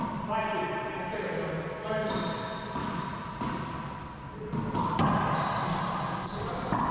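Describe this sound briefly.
Racquetball bouncing and smacking off the walls and hardwood floor of an enclosed court, ringing in the hall.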